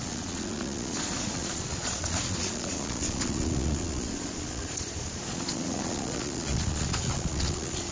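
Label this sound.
footsteps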